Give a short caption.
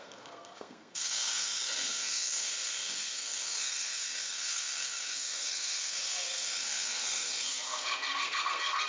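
Brake cleaner sprayed from an aerosol can into a Saab B204 engine's removed oil sump.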